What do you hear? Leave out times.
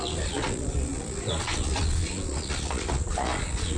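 Birds chirping with short falling calls, mixed with sharp clicks and rustles of latex balloons being handled and pressed into a balloon column.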